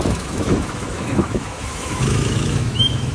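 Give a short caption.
Riding in an open-sided passenger tricycle.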